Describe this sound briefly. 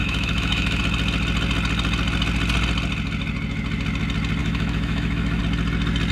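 Mercedes-AMG GT R twin-turbo V8 with an Fi exhaust, idling steadily for most of the time.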